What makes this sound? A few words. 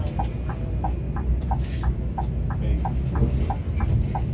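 turn signal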